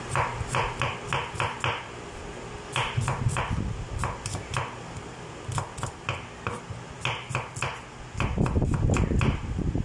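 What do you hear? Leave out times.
Chef's knife slicing garlic cloves on a wooden cutting board: short runs of sharp knocks as the blade strikes the board, several in quick succession, with pauses between runs.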